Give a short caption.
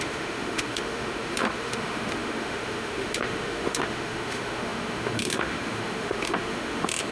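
Light hammer taps on a steel punch, metal on metal, crimping the tabs of a small geared stepper motor's casing back together; the taps come irregularly, some in quick pairs or clusters. A steady low hum runs underneath.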